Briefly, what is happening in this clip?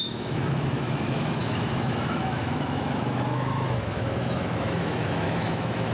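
Road traffic noise: vehicle engines running under a dense, steady wash of street noise, with a few short high chirps.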